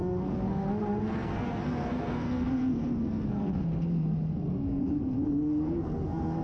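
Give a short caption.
Onboard sound of a National Hotrod race car's engine at racing speed.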